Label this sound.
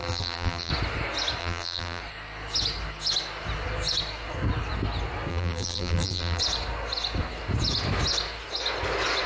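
chick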